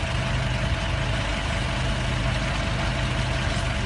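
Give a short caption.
Engine idling steadily under a steady whine.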